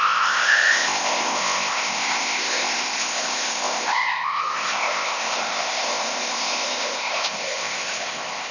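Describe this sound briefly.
Vehicle engine revving hard in a burnout while its spinning tires squeal, the engine pitch rising and falling again and again.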